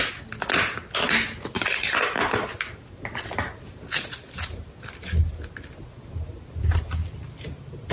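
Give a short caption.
Hands handling small plastic containers of slime and clay: sharp plastic clicks and crinkling, tearing sounds as cases and lids are opened. The clicks come in several clusters with quieter gaps between.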